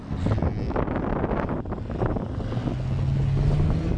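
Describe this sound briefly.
Engines of old wreck-race cars racing on a dirt track, with wind buffeting the microphone.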